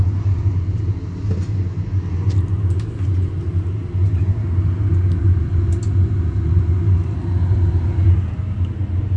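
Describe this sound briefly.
Lennox 90% upflow gas furnace running, a steady low rumble.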